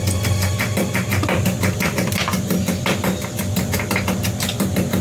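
Cooking oil being poured into a wok and starting to crackle, with many small irregular pops over a steady low hum.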